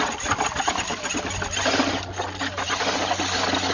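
Cordless drill mixer running at speed, its paddle spinning in a bucket of water to rinse off drywall mud.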